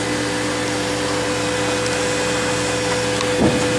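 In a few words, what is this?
machine hum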